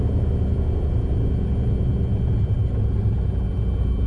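Two Pratt & Whitney R-2800 radial piston engines on a Douglas DC-6 running steadily during a ground run-up, a deep even rumble heard from inside the cockpit.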